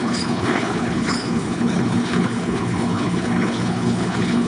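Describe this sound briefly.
A steady low mechanical hum.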